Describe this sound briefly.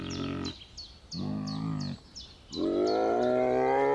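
Animal calls.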